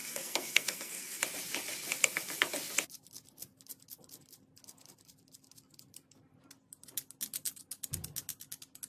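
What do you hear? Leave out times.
Vegetables and sauce sizzling in a frying pan while a wooden spatula stirs them, with a few sharp knocks of the spatula on the pan.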